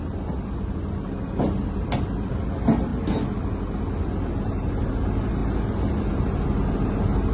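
Hidromek HMK220 excavator's diesel engine and hydraulics running steadily while its VTN CI200 scrap shear works scrap steel. A few sharp metal clanks come from the shear and the scrap about one and a half to three and a half seconds in.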